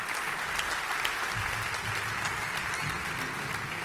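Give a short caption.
Large audience applauding, a dense patter of many hands clapping that slowly eases off.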